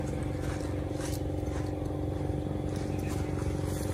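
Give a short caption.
Steady low mechanical drone, like an engine running, holding several fixed pitches.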